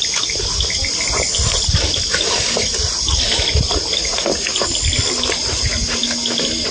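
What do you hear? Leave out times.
Steady high-pitched chorus of night insects, with soft smacks and clicks of eating by hand close to the microphone.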